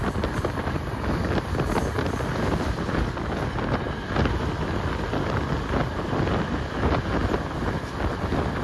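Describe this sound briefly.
Wind buffeting the microphone over the steady running noise of a moving train.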